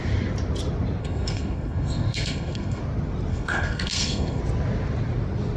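Gloved hands handling a fat-bike tyre and the pump hose at its valve: scattered light clicks and two short rustling hisses, about two and four seconds in, the second one louder, over a steady low hum.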